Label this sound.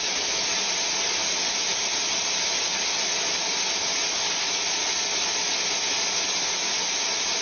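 room tone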